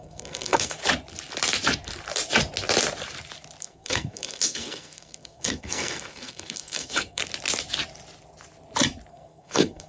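Thick green slime being stretched, pulled apart and pressed with the fingers, giving a dense run of sticky crackling and tearing sounds. Near the end it thins to a few sharper single pops.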